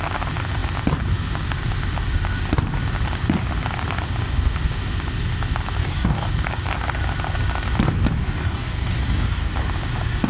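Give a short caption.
Fireworks display heard from a distance.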